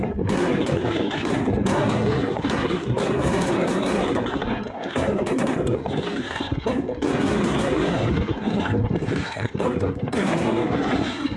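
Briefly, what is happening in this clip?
Fireworks display: a rapid, near-continuous barrage of aerial shell bursts and crackling.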